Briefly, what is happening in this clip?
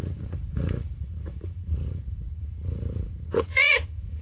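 A cat purring close up: a steady low rumble that swells and eases with each breath.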